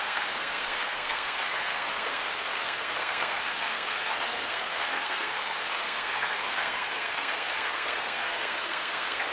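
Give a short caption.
Steady rain falling on a grassy meadow: an even, unbroken hiss.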